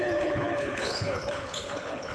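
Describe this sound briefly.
Indoor basketball game in a large sports hall: players calling out to each other on court, with a basketball being dribbled on the hardwood floor.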